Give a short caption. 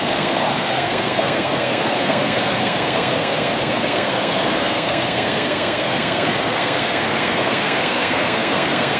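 Mountain stream rushing steadily over rocks and boulders, an even, unbroken water noise.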